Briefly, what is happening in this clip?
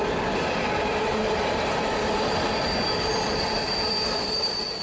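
Empty coal hopper cars of a freight train rolling past, a steady rumble of steel wheels on rail with high wheel squeals that drift slowly in pitch and come and go.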